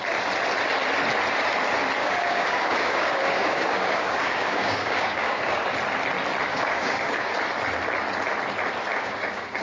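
Audience applauding at the end of a choir piece. The clapping swells at once, holds steady for about ten seconds, then dies away near the end.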